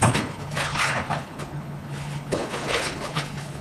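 Knocks, clicks and rustling of plastic and metal parts being handled while a roller handpiece and its cable are fitted at the base of a standing roller slimming machine; the sharpest knock comes about a quarter second in. A steady low hum runs underneath.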